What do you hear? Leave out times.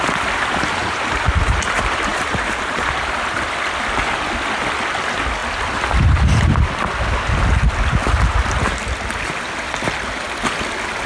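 Shallow creek running steadily over a bed of loose shale stones, a continuous rushing babble of water.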